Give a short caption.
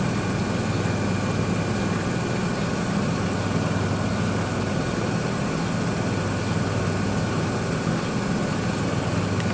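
Miele W1 front-loading washing machine running with water in the drum.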